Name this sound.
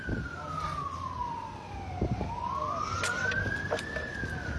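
siren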